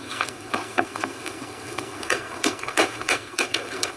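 A flat tool smacks the rind of a halved pomegranate to knock the seeds out. There are a few soft taps for the first two seconds, then sharp strikes about three a second from a little past halfway.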